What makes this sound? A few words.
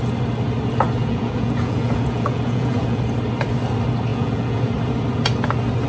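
spoon and pot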